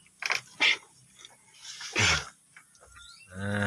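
Goats feeding on leafy fodder: a few short crackles early on, a short rough call about two seconds in, and near the end a low, steady bleat, the loudest sound.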